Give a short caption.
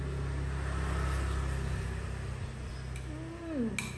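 A motor vehicle's engine passing by.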